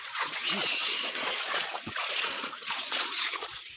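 Pond water splashing and sloshing in irregular bursts as people wade and handle a waterlogged wooden boat.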